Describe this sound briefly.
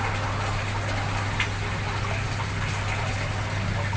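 Steady rushing noise like falling rain or running water, with a constant low hum underneath and a few faint clicks.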